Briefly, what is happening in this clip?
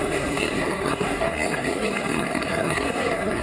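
Lazair III ultralight's twin small engines running steadily while taxiing.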